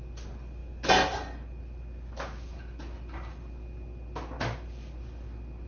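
Kitchenware handled at the stove: a few separate knocks and clinks of pans and utensils, the loudest about half a second in with a short ring.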